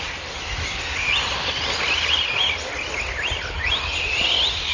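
1/8-scale electric off-road buggies racing on a dirt track, their brushless motors whining in short rising sweeps as they accelerate, several times over.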